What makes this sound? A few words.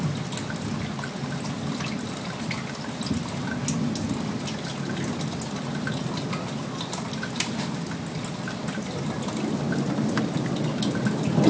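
thunderstorm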